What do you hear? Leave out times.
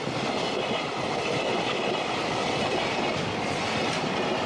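A long JR Freight container train's flatcars rolling past close by, wheels clattering steadily over the rail joints.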